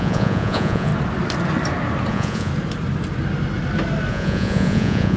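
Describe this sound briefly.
Claas Jaguar 970 self-propelled forage harvester working in a maize field, its engine and chopping drum running as a steady, heavy drone, with scattered sharp ticks over it.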